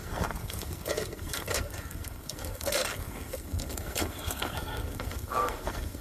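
Open wood fire of dry twigs and sticks crackling, with irregular sharp snaps and pops; the sharpest snap comes about one and a half seconds in.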